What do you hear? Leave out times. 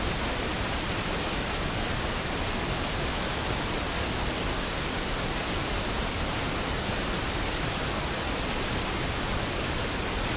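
Steady pink noise: an even static hiss like a radio tuned between stations, unchanging in level.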